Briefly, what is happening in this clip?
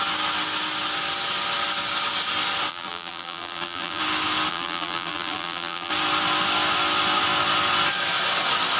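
Band sawmill ripping a squared pine log: a steady hiss of the band blade cutting through the wood over the running saw and log carriage.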